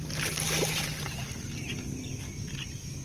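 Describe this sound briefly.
Water lapping and sloshing against a wooden dock.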